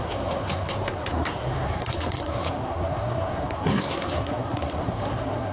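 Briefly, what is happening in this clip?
Crinkling and tearing of a small foil sazón seasoning packet, torn open and shaken over fish in a stainless steel bowl.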